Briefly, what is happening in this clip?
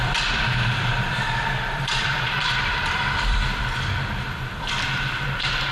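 Ice hockey play.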